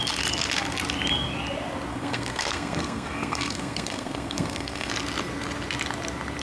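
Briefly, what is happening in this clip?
Clear plastic packaging crinkling in irregular bursts, with light clicks, as a pair of plastic cycling sunglasses is handled and set down on its bag.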